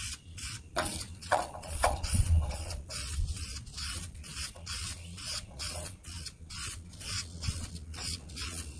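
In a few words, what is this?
spray paint can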